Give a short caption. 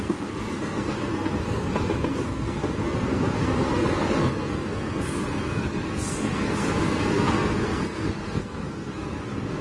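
CSX freight train passing close by, with a steady rumble of wheels on rail and scattered sharp clicks.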